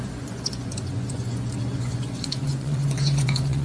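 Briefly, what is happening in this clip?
A raccoon pawing at and eating from a dessert on a ceramic plate.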